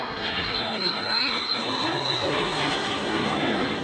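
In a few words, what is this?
jet engine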